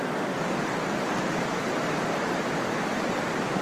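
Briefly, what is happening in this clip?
Steady rushing of a river in spate, running high and fast over rapids after heavy rain.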